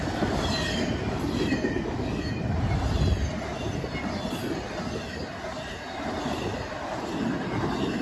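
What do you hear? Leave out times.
A Norfolk Southern intermodal freight train's container cars roll past at speed: a steady rumble and rattle of wheels on the rails, with many short high-pitched wheel squeaks.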